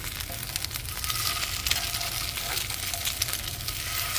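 Eggs frying in oil in a hot carbon steel pan, a continuous sizzle with fine crackles while they are flipped with a metal spatula, over a steady low rumble.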